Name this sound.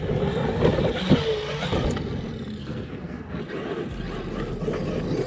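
RC truck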